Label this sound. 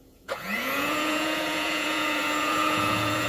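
hand mixer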